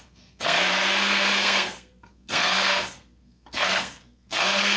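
Hand-held immersion blender puréeing soaked dates in water, run in short pulses: one burst of about a second and a half, then three shorter ones, the motor stopping between each.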